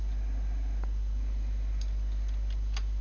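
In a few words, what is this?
computer mouse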